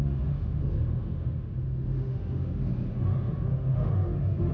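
Car engines and exhausts running in a concrete parking garage: a steady low rumble that swells briefly about three and four seconds in.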